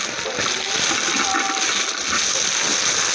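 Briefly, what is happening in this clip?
Tissue paper wrapping being unfolded and handled, crinkling and rustling continuously.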